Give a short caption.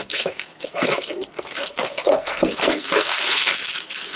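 Cellophane shrink-wrap being torn and crumpled off a trading-card box.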